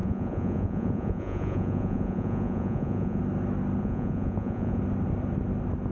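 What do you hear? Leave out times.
Motorcycle engine running at a steady cruise on the open road, with wind and road noise.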